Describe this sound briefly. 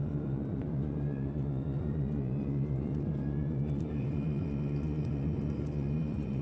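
Steady in-flight cabin noise of a Boeing 787 Dreamliner, heard from inside the cabin.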